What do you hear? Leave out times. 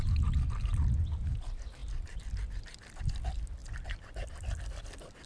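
Water trickling and splashing over a shark carcass as it is cut open and gutted with a knife, with wet squelching and scraping of flesh.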